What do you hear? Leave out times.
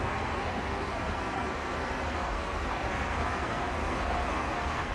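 Steady outdoor background rumble like distant traffic, with a faint pulsing tone that comes and goes.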